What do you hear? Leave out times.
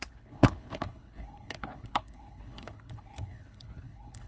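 Viper alarm siren wailing very low.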